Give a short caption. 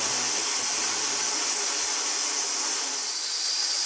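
Large twist drill boring through a metal chuck-backplate blank on a Boxford AUD lathe: a loud, steady grinding racket of the cut.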